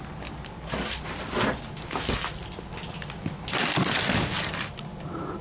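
Crunching and rustling of debris and litter underfoot and being disturbed on a rubbish-strewn floor: a few scattered crunches, then a louder crackling burst about three and a half seconds in.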